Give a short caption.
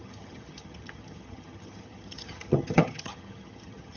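Handling noises of hand crafting work with small tools and materials.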